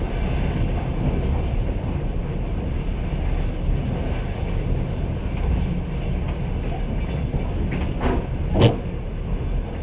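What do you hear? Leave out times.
Passenger train running along the line, heard from inside the carriage: a steady rumble of wheels on rail with occasional sharper clacks.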